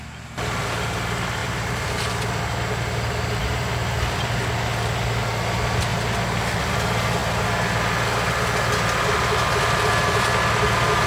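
John Deere compact tractor's diesel engine running steadily. It comes in about half a second in and grows gradually louder.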